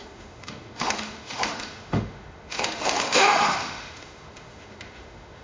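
Short bursts of a cordless power driver with a socket spinning out the blade-clamp bolts on a hydraulic shear, with a sharp knock about two seconds in. The longest and loudest burst comes between about two and a half and three and a half seconds in.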